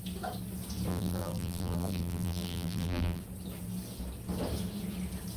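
Water spraying from a hose nozzle onto a small wet dog and splashing in a grooming tub, rinsing its dyed coat. A steady low hum runs underneath, and there is a single thump about three seconds in.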